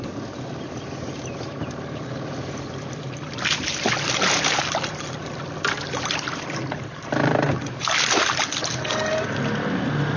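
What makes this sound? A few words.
fish splashing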